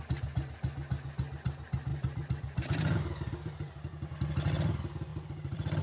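Kawasaki 250 Meguro SG's single-cylinder four-stroke engine idling with an even, rapid beat, briefly revved up three times, about two and a half, four and a half and five and a half seconds in. The engine has just been repaired after running poorly.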